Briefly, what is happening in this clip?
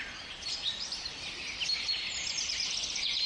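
Several songbirds singing at once.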